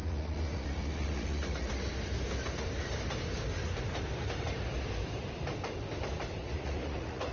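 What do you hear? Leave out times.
Mugunghwa-ho passenger train, hauled by a diesel locomotive, approaching and crossing a steel railway bridge.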